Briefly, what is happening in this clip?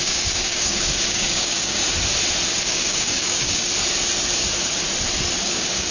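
Pieces of koi fish (climbing perch) sizzling steadily as they fry in hot oil in an aluminium karai.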